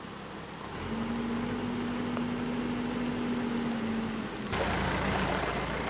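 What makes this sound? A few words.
backhoe loader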